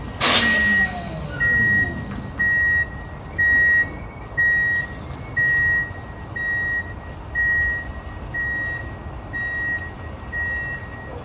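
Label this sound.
backup alarm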